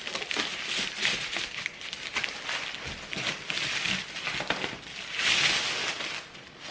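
Crinkly rustling of a thin wrapping bag as a hard-shell carry-on suitcase is pulled out of it, in uneven bursts with a louder stretch about five seconds in.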